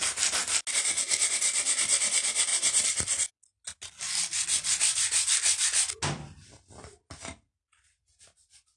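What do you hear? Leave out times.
Hand sanding a knife part on sandpaper.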